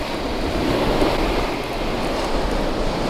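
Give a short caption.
Waves breaking and washing up the beach in a continuous rushing surge that swells and fades, with wind buffeting the microphone.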